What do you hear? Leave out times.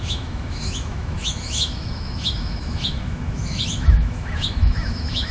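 Small songbirds chirping: a steady run of short, high chips.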